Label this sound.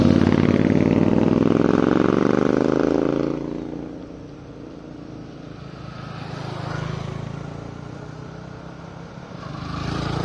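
motorcycle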